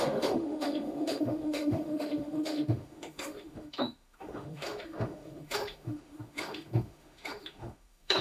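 Electric sewing machine stitching steadily, backstitching a little to lock the end of the topstitched seam, then stopping about three seconds in. A few light clicks and taps follow.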